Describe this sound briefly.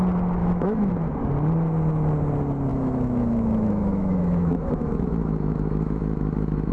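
Benelli 600i's 600 cc inline-four with an aftermarket IXIL exhaust pulling away under throttle.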